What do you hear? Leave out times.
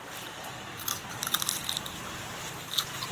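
Close-up crunching and chewing of a fried pork lumpia (Filipino spring roll).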